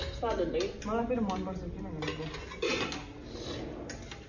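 Metal spoons and a serving turner clinking and scraping against steel plates and a pan during a meal. Several scattered clinks, with one louder clank about three seconds in.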